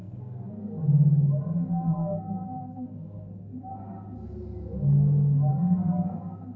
Zadar, Sea Organ
recorded manually inside the organ during a calm sea. WLD